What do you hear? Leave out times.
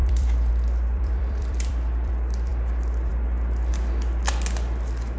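Hands peeling clear protective plastic film off a stainless steel watch bracelet.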